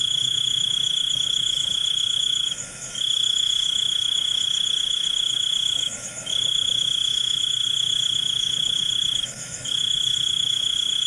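Cricket trilling steadily in long phrases of about three seconds, each broken by a brief pause.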